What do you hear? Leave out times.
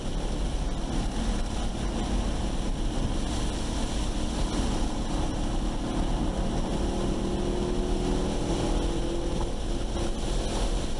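Car engine being driven hard on a race track, heard from inside the car over strong wind and road noise.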